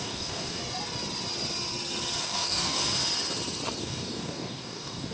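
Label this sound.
RC helicopter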